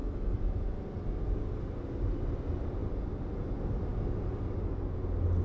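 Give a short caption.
Steady driving noise of a 2021 Subaru Forester Sport heard from inside the cabin: a low rumble of road and tyre noise over its 2.0-litre e-BOXER flat-four mild-hybrid engine, which is driving through a CVT.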